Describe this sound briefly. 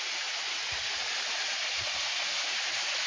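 A small forest stream splashing over rocks and a little waterfall, with a steady rush of water.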